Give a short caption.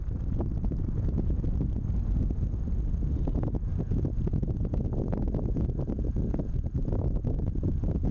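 Wind buffeting the camera's microphone, loud and gusty, with most of its noise low down.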